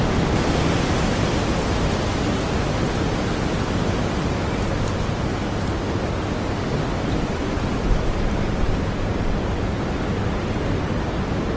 Vallée des Traouiero, Trégastel, France - Wind in the trees leaves [Valley Traouïero]
Le vent passant dans les arbres de la vallée. près du vielle arbre bizarre.
The wind passing through the trees of the valley. near the weird old tree.
April 2019.
Bretagne, France métropolitaine, France, 22 April